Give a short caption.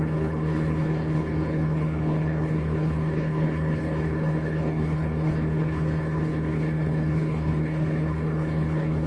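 A small open boat's engine running at a steady cruising speed, holding one even pitch.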